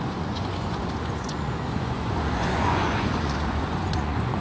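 A car passing close by on the road, its tyre and engine noise swelling to a peak about three seconds in, then easing off, over steady traffic noise.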